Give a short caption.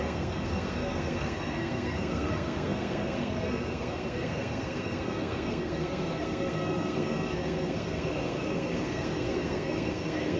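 A steady rushing drone with faint, steady high whines: the machinery noise of a parked airliner and its jet bridge, air-conditioning and auxiliary power running, heard while walking to the aircraft door.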